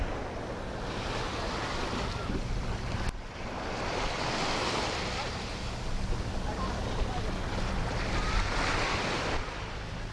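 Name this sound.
ocean waves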